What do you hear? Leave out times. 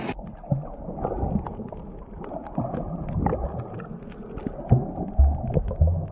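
Small waves washing onto a shallow beach, with wind on the microphone.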